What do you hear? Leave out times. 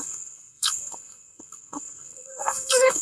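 Mouth sounds of eating fried catfish by hand: sharp lip smacks and chewing clicks a few times, over a thin steady insect buzz.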